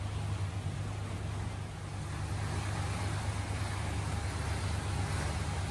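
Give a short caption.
A motorboat engine drones steadily while running at speed, over a loud rush of wind and water.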